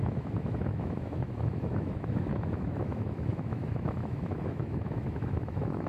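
Wind buffeting a phone microphone held out of a moving car's window, over the car's road and tyre noise: a steady low rumble.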